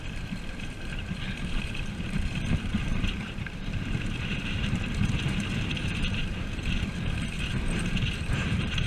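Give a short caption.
Mountain bike rolling fast down an unpaved gravel road, with a steady rumble of tyres on stones and wind on the microphone.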